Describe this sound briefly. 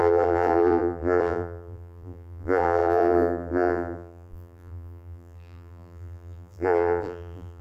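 Loud, rough animal calls in short bursts.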